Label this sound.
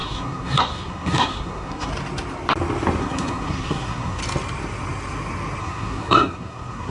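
knife chopping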